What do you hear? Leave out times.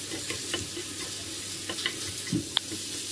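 Chopped onion frying in oil in a nonstick frying pan, with a steady sizzle, while a spatula stirs it and scrapes and taps the pan now and then.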